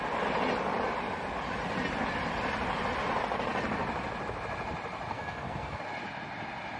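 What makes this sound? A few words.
train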